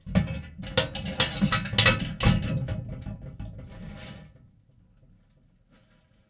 Sound effects > Other mechanisms, engines, machines
Subject : Closing a letter box with my microphone inside. You can hear it closing and the key locking it. Date YMD : 2025 June 11 Location : Albi 81000 Tarn Occitanie France. Hardware : Zoom H2n Weather : clear sky Processing : Trimmed in Audacity.